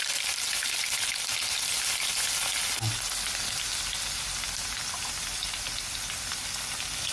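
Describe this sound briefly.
Hot oil sizzling and crackling in an aluminium kadai.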